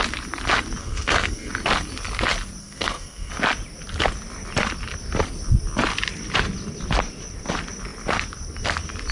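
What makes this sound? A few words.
footsteps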